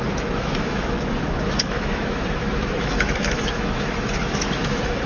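Steady low rumble of a car's interior, with faint scattered clicks and rustles.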